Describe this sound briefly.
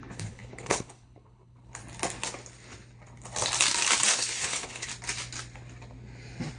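The wrapping on a small cardboard figure box crinkling and tearing as it is cut and picked open by hand, with scattered small clicks and taps.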